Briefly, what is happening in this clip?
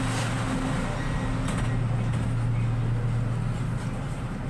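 Steady low hum inside a Manila LRT Line 2 light-rail car standing at a station platform.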